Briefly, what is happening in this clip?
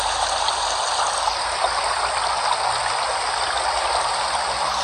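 Steady rushing of flowing water, as from a stream or small waterfall.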